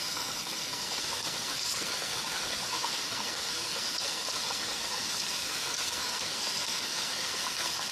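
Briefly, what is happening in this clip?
Floured chicken pieces deep-frying in hot oil in a frying pan: a steady sizzle with a few small pops, growing gradually louder as more pieces go into the oil.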